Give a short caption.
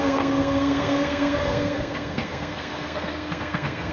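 Ohmi Railway 100 series (ex-Seibu 101 series) two-car electric train pulling away.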